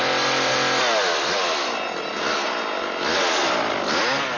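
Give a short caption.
Gasoline chainsaw running and revved up and down over and over, its pitch swinging up and falling back in quick arcs.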